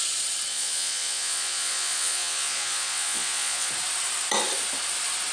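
Chicken broth sizzling steadily as it hits a hot butter-and-flour roux in a cast-iron skillet, an even hiss. A single sharp metallic clink about four seconds in.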